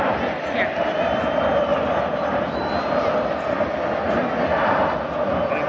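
Large stadium crowd of football supporters, thousands of voices shouting and cheering together in a dense, steady mass of sound.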